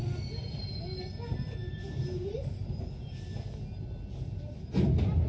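Rubber-tyred Paris Métro Line 1 train braking into a station and coming to a stop: a low running rumble with thin whining tones that glide in pitch, one rising near the end of the braking. About four and a half seconds in, a sudden louder rumble and clatter sets in.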